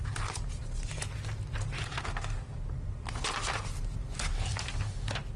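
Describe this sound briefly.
Paper rustling and being shuffled close to a table microphone, in irregular crinkling bouts, over a steady low room hum.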